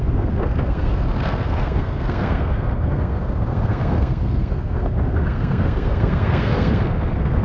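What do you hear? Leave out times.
Wind buffeting the microphone during a fast descent on snow, a steady low rushing.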